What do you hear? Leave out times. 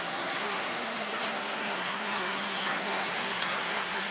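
Half-track farm tractor engine running steadily as the tractor drives along a dirt track.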